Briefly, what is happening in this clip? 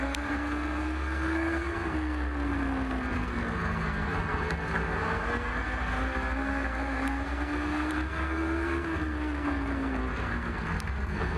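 Legend car's Yamaha motorcycle engine heard on board at race pace.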